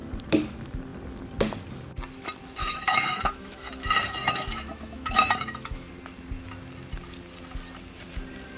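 A metal knife blade knocking and scraping against a clay pot lid as the lid is pried off the cooking jar: two dull knocks, then three spells of ringing clinks between about three and five and a half seconds in.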